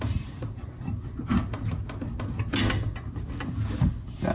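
Handling noise from copper pipe and fittings being fitted together: small knocks and rubbing, with one sharp metallic clink about three seconds in.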